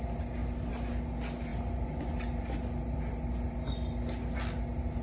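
Steady low hum of a workshop with a constant mid-low tone, and a few faint scattered clicks and knocks as an air-ride bag is handled under a car on a lift.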